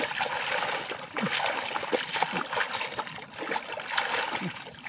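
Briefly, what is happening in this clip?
Shallow muddy water splashing and sloshing as two hands churn and grope through it, feeling for fish.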